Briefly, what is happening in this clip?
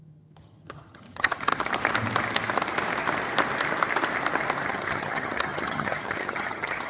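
The last notes of a classical guitar ring out and die away.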